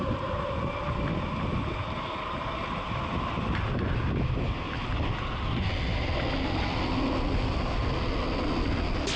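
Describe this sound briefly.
Wind buffeting the microphone of a camera riding on a bicycle speeding downhill: a steady low rumbling rush, with faint whining tones in the background.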